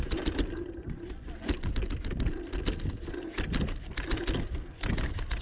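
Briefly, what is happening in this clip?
Wind buffeting the microphone and a wheeled ride clattering over stone paving.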